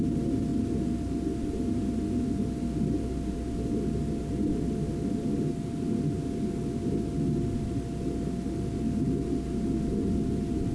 neoscenes: more F/A-18s circling
UT, USA, 4 May 2010, ~18:00